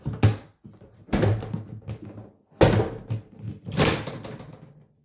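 Irregular knocks and thumps from a plastic portable washing machine being handled: about five bursts of bumping and rattling that die away shortly before the end.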